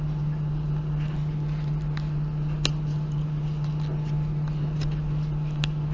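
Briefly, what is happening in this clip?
A steady low hum throughout, with scattered small clicks and scrapes as a small flathead screwdriver pries and picks at the plastic foot recesses of a laptop's bottom cover.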